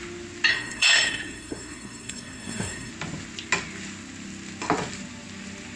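A spoon stirring and scraping shrimp fried rice in a frying pan, with several sharp knocks of the utensil against the pan, the loudest about a second in, over a low frying sizzle.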